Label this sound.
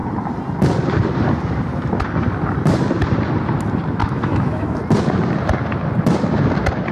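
fireworks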